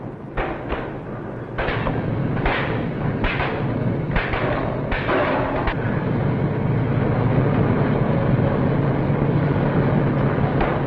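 Heavy hammer blows on red-hot steel ship's ribs, struck at an irregular pace over a steady shipyard din. About halfway through the blows stop and a steady machine hum carries on, fading out near the end.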